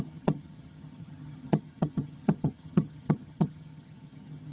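A series of sharp knocks in an uneven rhythm: two strikes, a pause of over a second, then about nine quicker strikes that stop shortly before the end.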